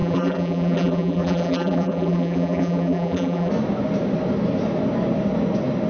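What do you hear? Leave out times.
Steady low rumbling background noise.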